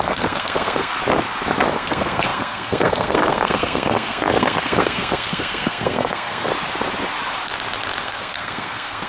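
Riding noise from a bicycle on a paved path: wind rushing over the microphone with tyre hum, broken by many short knocks and rattles, thickest in the first half.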